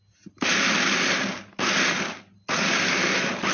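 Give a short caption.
Electric mini food chopper grinding roasted peanuts in pulses.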